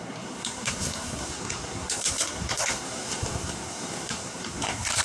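Clear plastic packaging crackling and crinkling in short irregular bursts as hands pull it open, with a denser burst about four and a half seconds in.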